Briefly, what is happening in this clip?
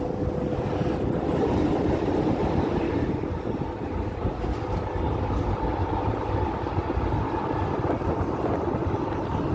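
Tram running along street rails: a continuous rumble of wheels and running gear.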